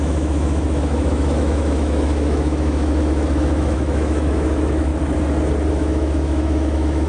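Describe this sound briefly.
Sakai SV520DF single-drum vibratory road roller running on gravel base, a loud, steady, deep rumble.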